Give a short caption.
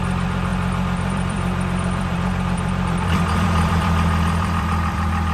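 First-gen Dodge Ram's Cummins diesel running just after starting, its exhaust leaving through a hood stack capped by a metal trash can.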